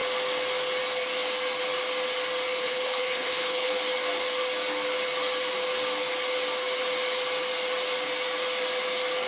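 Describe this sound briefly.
A 14-gallon, 6 hp shop vac running steadily, with a small CNC router spindle milling a wooden board inside a closed enclosure. There is a constant hum under the rushing air.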